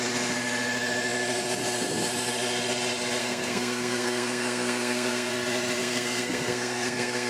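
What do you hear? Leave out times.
Belarus 820 tractor's diesel engine running steadily at a constant speed, with an even drone and no change in pitch.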